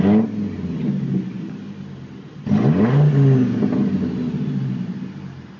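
Exhaust of a 2007 GMC Canyon's 3.7-litre inline five-cylinder, straight-piped with the muffler cut out and the catalytic converters kept, blipped twice from idle: a sharp rise in pitch at the start and another a little under three seconds in, each falling back to idle.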